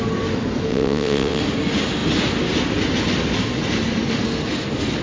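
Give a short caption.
Canadian National double-stack container freight train rolling past on the curve of a track cloverleaf, a steady rumble of wheels on rail with high wheel squeals coming and going.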